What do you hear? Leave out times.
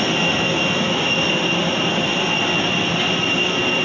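Aircraft engine running steadily on the apron: a loud, even rush with a constant high whine.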